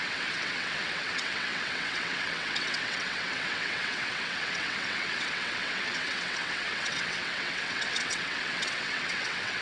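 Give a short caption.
Light metallic clinks from a climber's carabiners and quickdraws on the harness, a few at a time.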